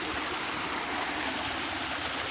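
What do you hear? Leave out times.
Muddy water rushing steadily through a concrete culvert pipe and pouring over rocks.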